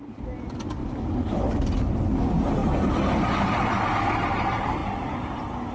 Sound effects > Vehicles
final bus 13
bus, finland